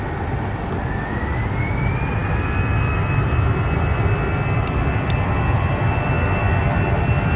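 Airbus A320-214 jet airliner's CFM56 turbofan engines spooling up for takeoff: a deep rumble with a fan whine that rises in pitch about half a second in and then holds steady.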